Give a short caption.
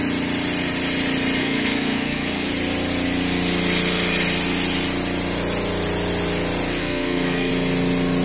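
Refrigeration unit running: a steady machine hum with a constant hiss over it, unchanging throughout.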